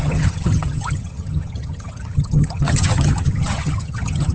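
Wind rumbling on the microphone and sea water lapping around a small outrigger fishing boat, with scattered rustles and clicks as a gill net is hauled by hand over the gunwale, busiest about three seconds in.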